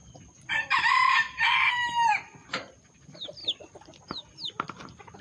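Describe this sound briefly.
Bantam chickens clucking softly while feeding.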